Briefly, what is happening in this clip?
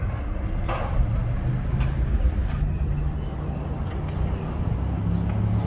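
Wind on the camera microphone, a steady low rumble, with faint scattered outdoor sounds over it.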